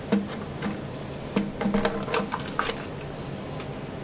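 A new plastic toilet fill valve clicks and knocks against the porcelain tank as it is pushed into its mounting hole and seated. The light clicks come singly at first, bunch together in the middle, and one more comes near the end.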